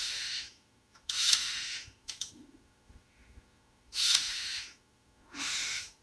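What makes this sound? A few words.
toy robot motor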